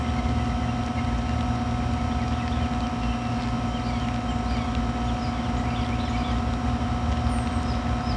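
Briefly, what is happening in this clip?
A steady mechanical hum with several fixed tones and a low rumble runs throughout.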